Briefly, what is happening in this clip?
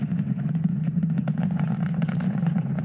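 Falcon 9 rocket's nine Merlin 1D engines during ascent: a steady, deep rumble with crackling.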